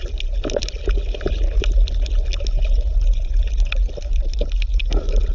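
Water ambience: a steady low rumble with a faint wash and scattered small drips or splashes, like gurgling water.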